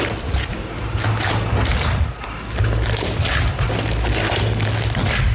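Hands kneading and squeezing a large lump of thick slime, giving irregular squishing and small crackling pops.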